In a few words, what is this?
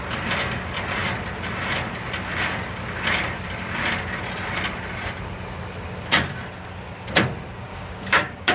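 trailer landing gear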